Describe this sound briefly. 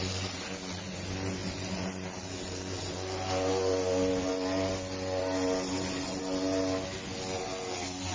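Pressure washer running: its motor and pump hum steadily under the hiss of the water jet striking the car.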